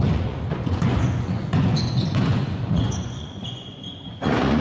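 A basketball being dribbled on a wooden sports-hall floor, bouncing every half second to a second, with sneakers squeaking briefly around the third second. A loud rush of noise comes near the end. The sound carries the echo of a large hall.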